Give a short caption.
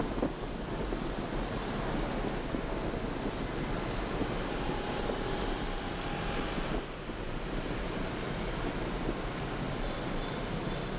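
Motorbike ride through city traffic: steady road and wind noise with the rumble of engines, and other vehicles' horns tooting briefly several times.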